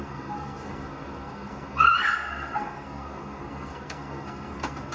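A puppy gives one sharp, high-pitched yelp about two seconds in, with softer short cries before and after it.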